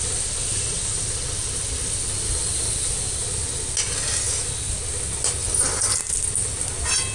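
Fenugreek seeds sizzling in hot mustard oil in a metal kadhai: a steady high hiss. From about halfway in, a steel spoon clicks and scrapes against the pan several times.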